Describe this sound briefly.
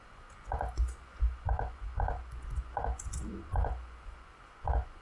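Computer mouse clicking, about eight short separate clicks at an uneven pace over a faint low hum.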